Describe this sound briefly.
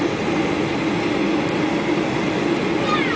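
Steady drone of a jet airliner's cabin on descent: engine and airflow noise heard from a seat over the wing.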